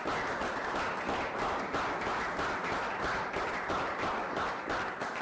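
Audience applauding, many hands clapping at once, steady and loud.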